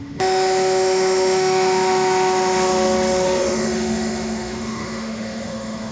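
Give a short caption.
Radio-controlled model airplane's motor and propeller.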